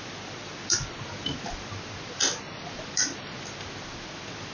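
Computer keyboard keys pressed one at a time: a few separate, sharp clicks spaced irregularly, with quiet between them.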